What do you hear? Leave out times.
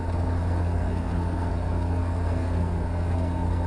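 Light aircraft's Rotax 912 four-cylinder engine and propeller running steadily at low power, heard from inside the cockpit as a loud, even drone.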